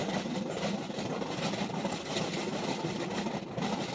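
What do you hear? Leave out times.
Passenger train running at speed, heard from outside the front of the vehicle: a steady rumble of wheels on the rails and engine, with irregular knocks from the track and wind on the microphone.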